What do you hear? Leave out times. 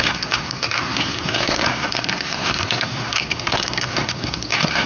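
Outdoor wilderness ambience: a steady high-pitched chorus, a few short chirps, and many irregular sharp clicks and taps close by.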